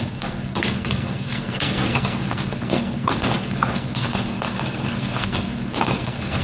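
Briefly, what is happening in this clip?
A sheet of paper being folded and creased by hand into a paper airplane: faint, irregular rustles and crinkles as the folds are pressed down, over a steady low hum.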